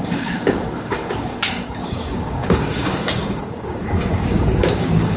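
Elevator car buttons being pressed: several sharp clicks scattered through, over a low hum that grows louder near the end.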